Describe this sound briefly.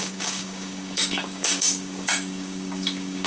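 Close-up eating sounds: crusty bread being torn apart by hand and chewed.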